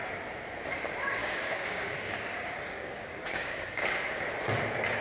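Ice hockey play in a rink: skates scraping the ice, with a few sharp stick-and-puck clacks in the second half, the loudest near the end.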